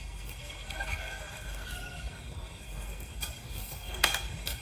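A faint animal call, falling slightly in pitch for about a second, over a low steady rumble, with a few sharp clicks or knocks near the end.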